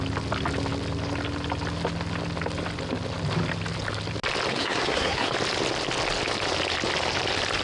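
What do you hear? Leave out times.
Batter-coated chicken legs deep-frying in a wok of hot oil.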